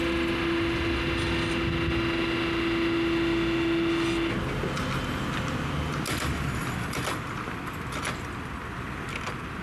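Electric drive of a level-crossing barrier humming steadily as the boom lowers, stopping abruptly about four seconds in. After that a quieter outdoor background with a few sharp clicks.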